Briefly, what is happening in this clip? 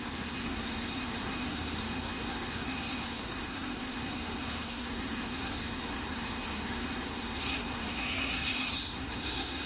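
Large vertical band saw running with a steady, loud drone while teak planks are fed through the blade by hand, with a few brief high squeaks from the blade in the wood.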